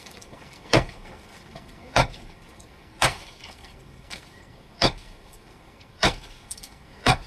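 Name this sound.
masonry work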